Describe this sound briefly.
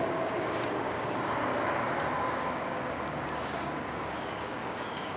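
Outdoor ambience: steady high insect chirring over the faint hum of passing traffic, which drifts slowly down in pitch.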